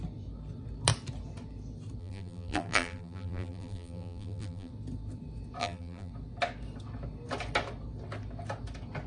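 Glass lid set on a slow cooker and its plastic lid-lock clips being handled and fastened: a handful of scattered sharp clicks and light knocks a second or two apart.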